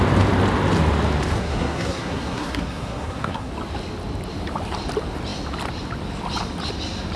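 Light water sounds of a kayak paddled in a shallow concrete drain: scattered small drips and splashes over a quiet hiss, a few short chirps near the end. A low hum fades out over the first couple of seconds.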